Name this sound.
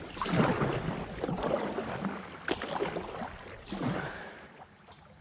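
kayak paddle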